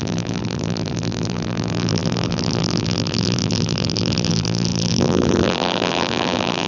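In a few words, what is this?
car engine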